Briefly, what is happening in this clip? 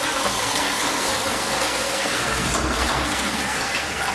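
Toilet flushing.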